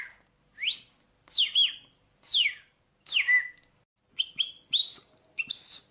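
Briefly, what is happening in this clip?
Mouth-whistled imitation of Brazilian birdsong. A held high whistle slides down.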